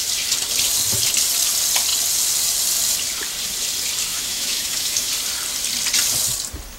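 Kitchen tap running into a stainless-steel sink while hands are washed under the stream. The water is shut off about six and a half seconds in.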